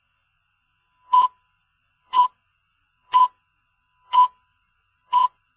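Film-leader countdown: five short, high beeps one second apart. Near the end a loud low rumble starts suddenly.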